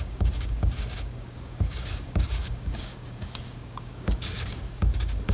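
Pencil writing numbers on paper: faint, short scratchy strokes with light ticks of the pencil tip, coming in small bursts.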